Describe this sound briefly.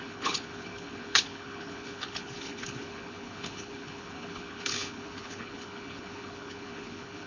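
Clicks and light knocks of plastic appliance parts and their wiring being handled on a workbench.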